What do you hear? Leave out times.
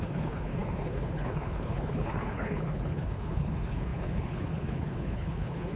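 Steady low drone of the ferry's engines and on-board machinery, unchanging in level throughout.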